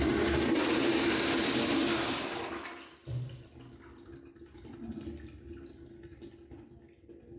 Sound effects > Objects / House appliances
WATRPlmb-Samsung Galaxy Smartphone, CU Toilet Flush, Quiet Air Tank Fill Nicholas Judy TDC
A toilet flushing and air tank filling quietly. Recorded at the Richmond VA Medical Center.